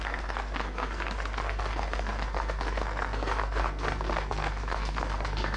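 An audience applauding, a dense patter of many hands clapping that fades off near the end.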